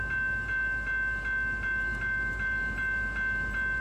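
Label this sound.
train horn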